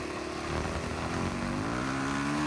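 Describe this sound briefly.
Freshly rebuilt Yamaha WR450F's single-cylinder four-stroke engine running under way off-road, the revs rising and falling as the rider works the throttle.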